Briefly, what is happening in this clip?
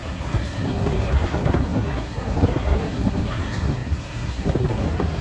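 Steel-wheeled grain hopper wagons of a freight train rolling past close by: a steady rushing noise of wheels on rail, with a constant stream of clicks and knocks as the wheels pass over the rail joints.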